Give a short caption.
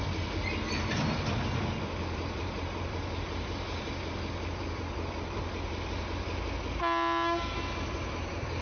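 Diesel locomotive engine running with a steady low hum.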